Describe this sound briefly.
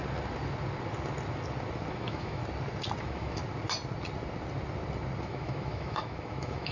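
Banana and coconut-milk kolak simmering in a clay pot over a steady low rumble, with scattered light clicks and taps as a silicone spatula stirs the pot.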